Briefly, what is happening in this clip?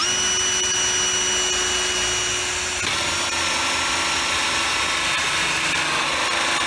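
Cordless drill driving a 2 1/4-inch hole saw through a grated dock decking panel.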